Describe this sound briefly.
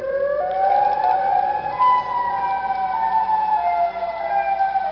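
Wailing, siren-like tones.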